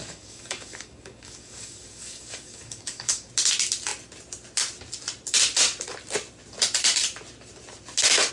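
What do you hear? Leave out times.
Packaging handled while unpacking a box.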